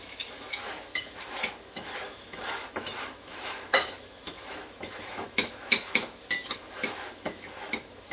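A small fork stirring flour and seasonings in a ceramic bowl: irregular clinks and scrapes of the tines against the dish, the sharpest about three and a half seconds in.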